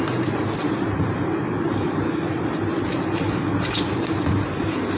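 Oiled hands kneading soft yeast dough on a stone counter: faint, irregular squishing and pressing sounds over a steady low hum.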